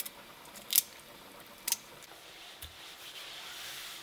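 Raw prawns being peeled by hand: four small sharp clicks of shell coming away, about one a second, low in level.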